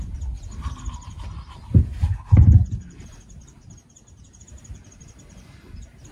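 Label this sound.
birds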